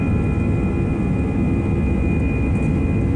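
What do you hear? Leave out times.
Airbus A319 jet engines at takeoff thrust, heard inside the cabin through the takeoff roll and lift-off: a loud, steady rush with several steady whining tones over it.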